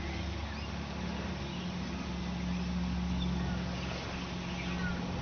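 Low, steady mechanical hum with a few faint, brief high chirps over it.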